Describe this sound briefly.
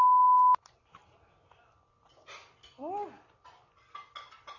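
Censor bleep.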